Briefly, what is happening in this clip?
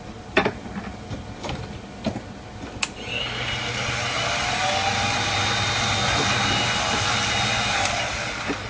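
Clicks and knocks of a polyurethane blank being handled and clamped in the mill-drill's steel vise.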